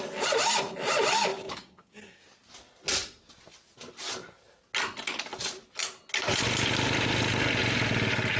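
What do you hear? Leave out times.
Vespa ET2's small two-stroke engine being cranked over on its first start after a new cylinder and piston.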